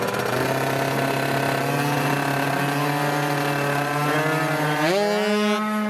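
Two racing scooter engines held at steady high revs on a drag-strip start line, then launching about four and a half seconds in, the engine pitch climbing sharply as they accelerate away. The sound briefly drops out just before the end.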